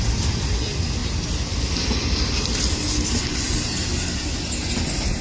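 Intermodal well cars of a freight train rolling slowly past on the rails, a steady low rumble and hiss. A brief sharp noise stands out just before the end.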